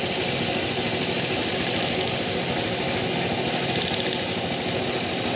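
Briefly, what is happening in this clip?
Two-wheel power tiller's engine running steadily under load while it cultivates a flooded paddy field, an even, unchanging engine note.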